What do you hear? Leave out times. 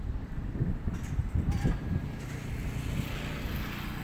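A road vehicle passing.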